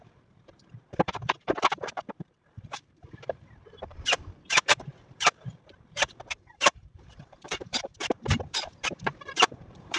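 Irregular sharp clicks and knocks of wooden cabinet boards and small hardware being handled, coming in short clusters.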